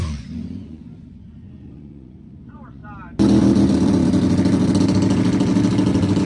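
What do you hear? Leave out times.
Drag race cars launching hard off the starting line and pulling away down the strip.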